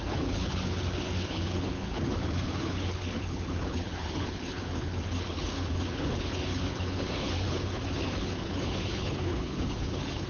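Boat engine running steadily as the boat moves slowly under way, a low, even drone, with water rushing along the hull.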